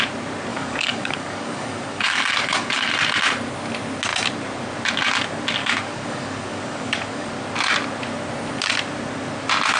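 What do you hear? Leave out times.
Irregular light clicks and short rattles of M&M's candies being picked out of a bowl and set onto cookie dough, some coming in quick clusters.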